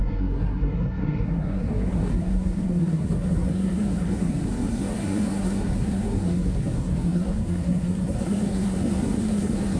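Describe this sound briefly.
Snowmobile engine running steadily while riding along a trail.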